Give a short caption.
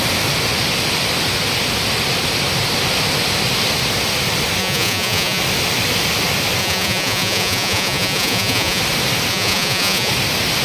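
Floodwater of a swollen river rushing and churning fast in a steady, loud rush.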